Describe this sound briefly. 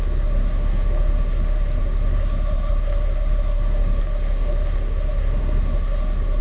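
Steady low rumble of a NefAZ city bus heard from inside the cabin, with a constant whine running over it.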